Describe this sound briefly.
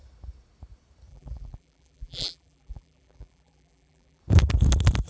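Raw mutton pieces being tipped into a pressure cooker onto onion masala and pushed around with a metal spatula: dull thuds and knocks.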